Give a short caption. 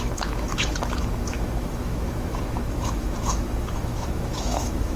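Cocker spaniel biting and chewing crisp apple, a quick run of wet crunches.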